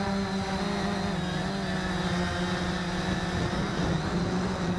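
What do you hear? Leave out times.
Cheerson CX-20 quadcopter's brushless motors and propellers heard from the camera mounted on the drone: a steady loud hum made of several pitches that bend up and down together as the motors speed up and slow down in flight.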